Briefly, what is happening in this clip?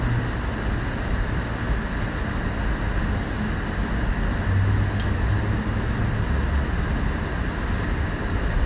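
Steady low rumbling outdoor ambience, with wind buffeting the microphone in uneven gusts.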